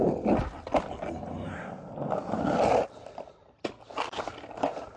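Skateboard wheels rolling loudly over rough alley asphalt during a flip-trick attempt: a sharp pop of the tail right at the start, a clack about a second in, then the rolling fades after about three seconds and a couple of sharp board clacks follow near the end.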